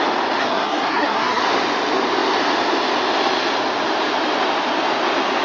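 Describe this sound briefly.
Stormy sea surf breaking and churning over shoreline boulders: a loud, steady rush of foaming water, with no single wave crash standing out.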